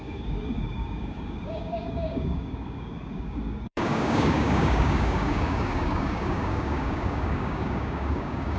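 A tram coming in to an enclosed elevated station platform: a low rumble with steady high whine tones and a brief gliding squeal. About three and a half seconds in, the sound cuts off abruptly and changes to a louder, steady outdoor rush of street noise.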